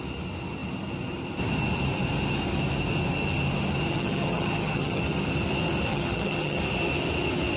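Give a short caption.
Jet aircraft turbine running steadily.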